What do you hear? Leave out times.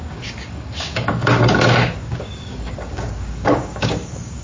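Irregular knocks and scrapes of a wooden cutting board and metal hold-down clamps being handled as the board is unclamped and pulled off a CNC router bed.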